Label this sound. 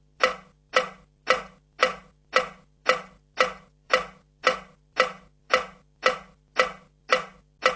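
ticking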